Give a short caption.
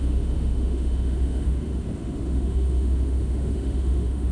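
Steady low rumble inside a jet airliner's cabin in flight: engine and airflow noise.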